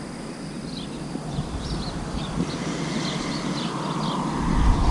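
Scattered short bird calls over quiet open-air ambience. About four and a half seconds in, a low steady rumble starts and grows louder: the bass boat's outboard motor idling as the boat pulls away from the dock.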